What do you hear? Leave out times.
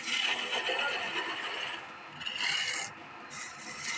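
Hand chisel cutting into a wooden spindle spinning on a lathe.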